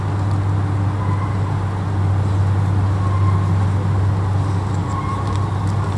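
Steady low rumble of distant city traffic, with a few faint short tones over it in the second half.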